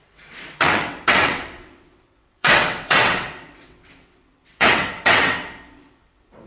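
Hammer blows struck in pairs, three pairs about two seconds apart, each blow sharp with a short ringing decay.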